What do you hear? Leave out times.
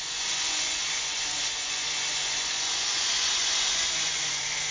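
Electric angle grinder running continuously, grinding down the sharp points of screws protruding through a wooden pegboard frame. Its motor pitch wavers up and down as the disc is worked along.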